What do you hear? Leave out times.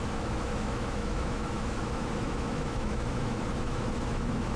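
Steady background hiss with a faint hum: room tone, with no distinct event.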